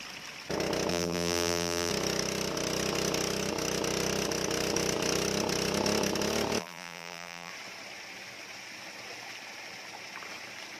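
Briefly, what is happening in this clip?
Water pouring steadily from a pipe onto a muddy bank, with small splashes from hands working in the shallow water.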